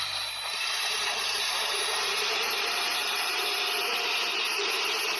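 Crawler bulldozer's diesel engine running under load as its blade pushes soil. A steady mechanical noise.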